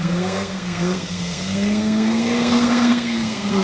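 BMW 3 Series Compact rally car engine pulling past under power. Its note climbs about halfway through, holds, then drops away near the end.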